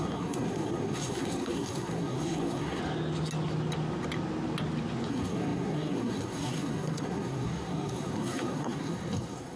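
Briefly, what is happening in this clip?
Scattered light metal clicks and clinks of a socket wrench on rear brake caliper bolts.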